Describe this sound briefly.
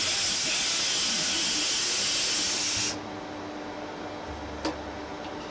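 Pneumatic grinder hissing steadily as it grinds steel.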